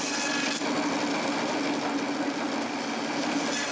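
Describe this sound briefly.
Homemade wooden bandsaw running steadily with its blade cutting through birch cut-offs, a continuous machine whir with the hiss of the blade in the wood.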